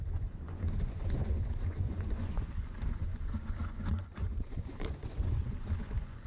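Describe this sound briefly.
Wind buffeting the microphone of a camera riding on a mountain bike, with the bike rattling and knocking over a rocky dirt trail on a fast downhill descent. A steady heavy rumble runs under frequent short jolts and clatters from the rough ground.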